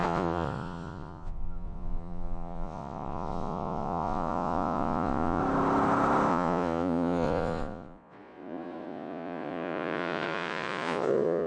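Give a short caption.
Ford Mustang Dark Horse's 5.0-litre V8 exhaust in repeated hard pulls.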